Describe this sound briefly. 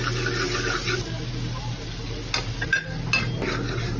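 Metal spatula stirring and scraping a bubbling flour-and-oil mixture in a pan, with many irregular clicks of metal on metal and a faint sizzle, over a steady low hum.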